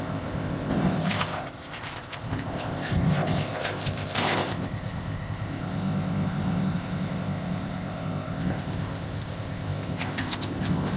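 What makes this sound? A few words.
garbage truck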